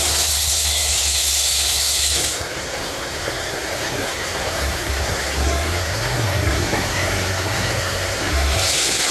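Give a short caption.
A spicy braise of eggs and chicken sizzling in a metal wok, with now and then a light click.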